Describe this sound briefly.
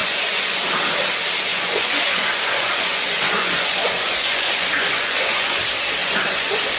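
Vacuum cleaner running with a steady hiss of suction.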